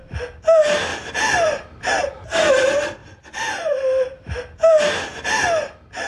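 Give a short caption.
A person gasping for breath in a rapid series of short, voiced, breathy gasps.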